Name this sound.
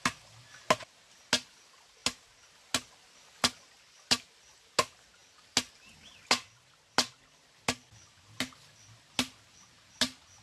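chopping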